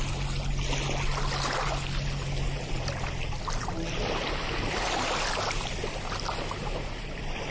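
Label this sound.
ocean waves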